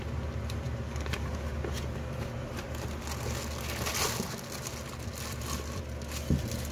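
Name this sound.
plastic bag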